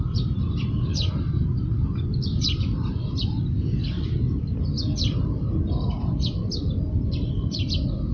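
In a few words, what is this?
birds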